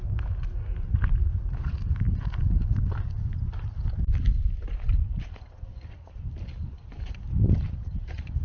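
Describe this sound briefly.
Footsteps crunching on a dry dirt path at walking pace, with wind buffeting the microphone in uneven low gusts.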